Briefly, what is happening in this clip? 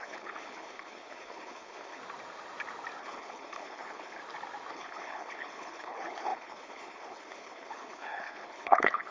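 Water gurgling and lapping close to the microphone.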